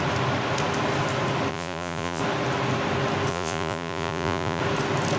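Steady background hum with faint scattered light ticks and rustles of thin paper strips being folded by hand.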